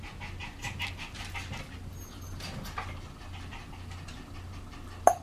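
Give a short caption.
A dog panting quickly and evenly.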